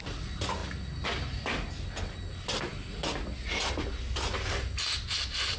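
Knocks and scrapes on concrete pen fittings about twice a second over a steady low hum. From about five seconds in comes a hiss with quick ticks as a pig nipple drinker is pressed, while the newly filled water line has not yet pushed water through.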